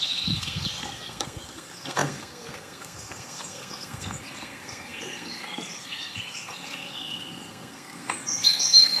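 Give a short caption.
Small birds chirping and calling on and off.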